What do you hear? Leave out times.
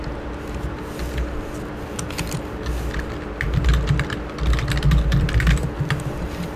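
Typing on a computer keyboard: scattered runs of sharp keystrokes, over a faint steady hum.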